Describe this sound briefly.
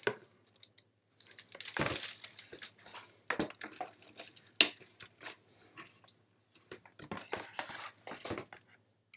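Aluminium foil crinkling and tearing as it is handled.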